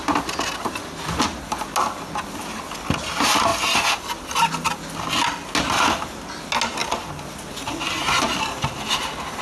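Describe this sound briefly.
White plastic side panels of an IKEA BYGGLEK LEGO storage box being handled and slotted into their corner slots: a string of sharp clicks and knocks with a few short scraping rubs.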